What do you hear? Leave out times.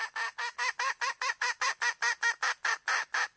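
A hen calling.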